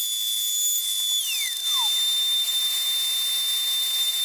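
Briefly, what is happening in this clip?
Table-mounted router running with a high, steady whine as wood is fed past the bit.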